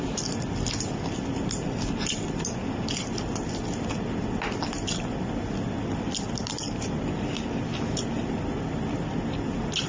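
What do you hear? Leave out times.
Close-up eating of fried chicken and rice: chewing and biting, with many short crunches and clicks scattered over a steady low hum.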